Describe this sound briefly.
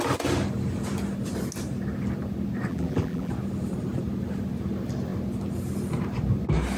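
Cardboard tablet packaging being handled: the lid and card inserts slide, scrape and rustle in irregular short bursts, over a steady low hum.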